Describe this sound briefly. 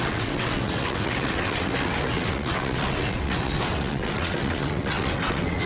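Freight train wagons rolling past, their wheels clicking steadily over the rail joints, with a few faint thin squeals.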